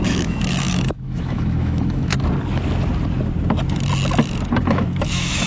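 Jet ski engine idling with a steady low hum, under wind buffeting the microphone, with a few light knocks of gear being handled; the wind hiss grows stronger near the end.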